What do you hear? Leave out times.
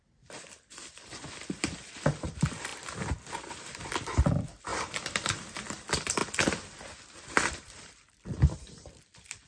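Plastic wrap and bubble wrap crinkling and rustling as items are handled in and around a cardboard box, with scattered sharp knocks as hard album and CD cases are set down on a table.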